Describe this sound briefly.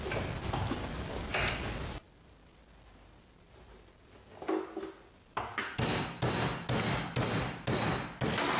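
Claw hammer striking a galvanized steel flat bar clamped in a bench vise, bending it over to 90 degrees.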